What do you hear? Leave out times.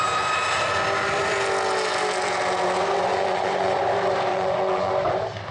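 Two Holden Commodore station wagons drag racing side by side at full throttle.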